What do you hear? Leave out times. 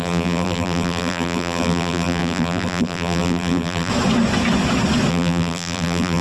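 Narrow-gauge steam train running, heard from on board: a steady, dense rumble of wheels on rails.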